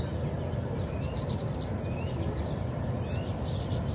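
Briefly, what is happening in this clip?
An insect chirping in short, regular, repeated pulses.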